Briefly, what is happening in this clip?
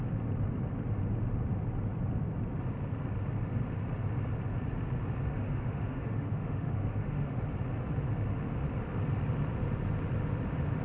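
Steady road and engine noise of a Toyota Mark X 250S being driven, heard from a camera mounted on the car, holding an even level with no change.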